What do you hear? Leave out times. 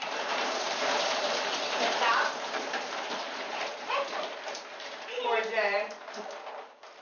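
Water poured slowly from a plastic container onto a man's head, splashing and spattering down over his body to the floor.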